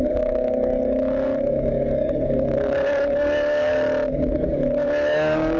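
Ferrari F430 GT race car's V8 engine heard from inside the cockpit, running steadily at part throttle through a slow corner. After a brief dip a little past four seconds in, the engine note rises in pitch as the car accelerates out of the turn.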